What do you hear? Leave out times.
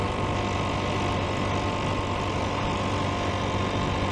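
Motorcycle engine running steadily at a constant cruising speed, with wind and road noise.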